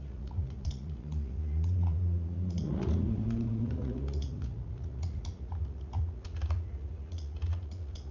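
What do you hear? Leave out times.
Computer keyboard keys and mouse buttons clicking sporadically over a steady low hum, with a few louder knocks.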